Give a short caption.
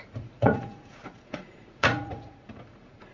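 Oiled msemen dough being patted and pressed flat by hand on a glazed ceramic dish: a few sharp knocks where the hands strike the dish, the louder ones leaving a short ring, with fainter taps between.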